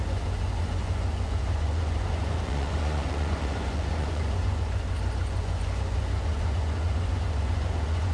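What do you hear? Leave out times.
Off-road vehicle's engine running steadily with a heavy low drone while driving slowly along a snowy trail.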